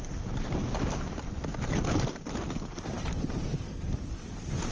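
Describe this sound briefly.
Skis hissing and scraping through snow on a fast downhill run, swelling and fading in uneven surges, with wind rumbling on the microphone.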